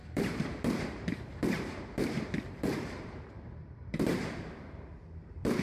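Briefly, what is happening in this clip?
Fireworks display.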